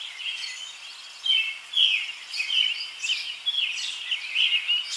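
Wild songbirds chirping and singing in short repeated phrases over a faint steady background hiss.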